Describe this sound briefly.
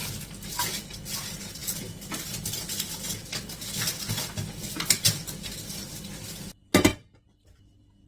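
Kitchen handling sounds: plastic food packaging rustling and crinkling as items are moved about on the counter.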